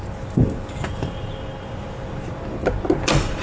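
Sharp plastic clicks and snaps as the Jeep Wrangler JK's rear door trim pieces are pried loose: two near the start, one about half a second in, and a quick cluster near the end. A faint steady hum runs underneath.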